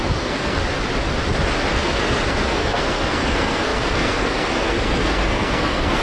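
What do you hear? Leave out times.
Wind buffeting the microphone, a steady rushing noise heaviest in the low end.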